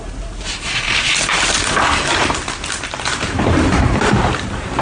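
Pages of a picture book being handled and turned: soft, intermittent paper rustling, strongest in the latter half.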